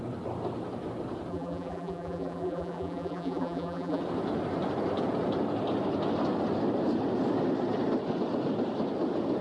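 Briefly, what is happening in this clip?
Steam-hauled train running past.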